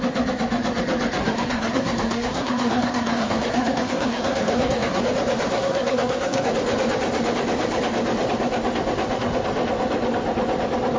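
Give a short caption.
Narrow-gauge steam train passing a level crossing.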